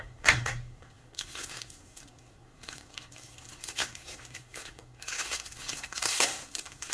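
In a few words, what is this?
foil wrapper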